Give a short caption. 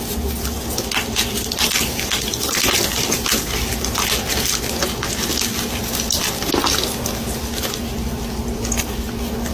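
Dyed chalk blocks crushed and crumbled by hand.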